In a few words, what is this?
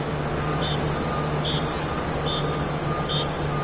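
pushback tug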